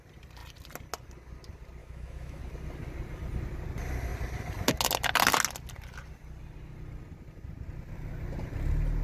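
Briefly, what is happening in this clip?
A car tyre rolling over and crushing plastic toys, a toy guitar and a toy tool set, with several clusters of sharp plastic cracking and snapping.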